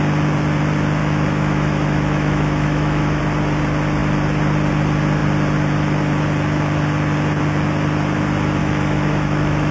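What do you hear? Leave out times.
Steady electrical mains hum with a constant hiss: the noise floor of an old analogue videotape recording. It does not change.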